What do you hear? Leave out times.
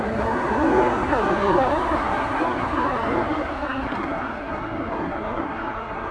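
Lockheed C-130J Hercules turboprops (Rolls-Royce AE 2100, six-bladed propellers) running steadily.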